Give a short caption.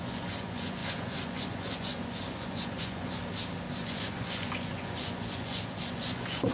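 Sponge rubbing and dabbing across cardstock: a continuous soft, scratchy rubbing broken by a few light taps, over a faint steady hum.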